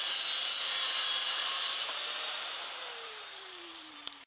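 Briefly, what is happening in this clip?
Angle grinder with a cut-off disc running with a steady whine and cutting through a steel bar clamped in a vise, the hiss of the cut riding over the motor.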